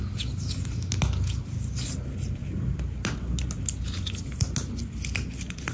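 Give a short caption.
Fingers crushing and mashing wet slate pieces into a paste, with quiet scraping and rubbing broken by about a dozen sharp cracks and crunches as the brittle shards snap.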